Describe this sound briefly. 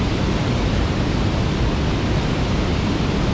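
Waterfall.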